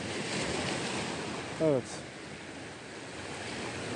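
Sea surf washing onto a rocky, pebbly shore. The rush of a wave swells in the first second or two, eases off, and builds again near the end.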